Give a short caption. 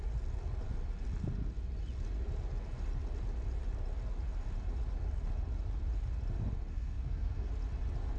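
Wind buffeting a handlebar camera's microphone as a bicycle rolls over a fresh-snow-covered path, with a steady rush of tyre and riding noise.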